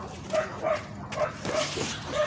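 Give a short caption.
A small dog yapping in short, sharp barks, some in quick pairs, mixed with punches smacking into boxing focus mitts.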